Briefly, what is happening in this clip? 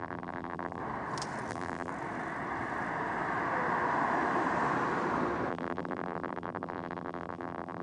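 London ambulance sirens over road traffic.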